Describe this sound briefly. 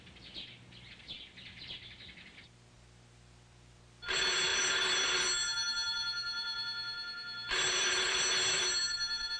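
Telephone bell ringing.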